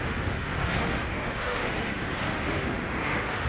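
Steady rushing of water and the rumble of a rider sliding down an enclosed water slide tube, a loud continuous wash of noise inside the tube.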